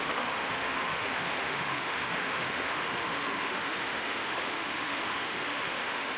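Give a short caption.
HO-scale model train running on the layout track.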